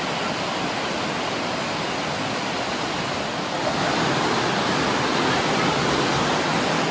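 Fast-flowing river water rushing steadily, growing a little louder about halfway through.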